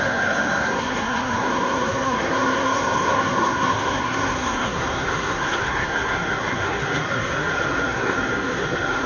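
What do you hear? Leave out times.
Bell 204B Huey's Lycoming T53 turboshaft and main rotor spooling up after light-off, heard from inside the cockpit.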